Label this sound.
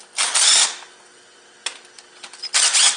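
power driver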